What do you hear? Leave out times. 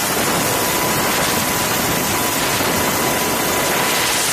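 UH-60 Black Hawk helicopter hovering during a cable hoist, its rotor beat and rotor wash buffeting the microphone with an uneven low rumble.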